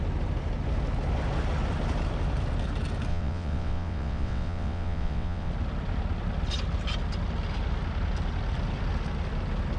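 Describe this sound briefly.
Massey Ferguson 35X's 2.5-litre three-cylinder diesel engine running steadily under load, pulling a two-furrow mounted plough through the soil.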